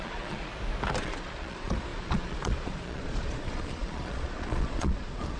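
About five sharp clicks and knocks spread over a few seconds, the loudest near the end, over a steady low hum.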